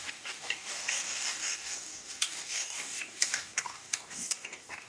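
Close-miked chewing of a mouthful of food: a run of irregular wet clicks and smacks from the mouth.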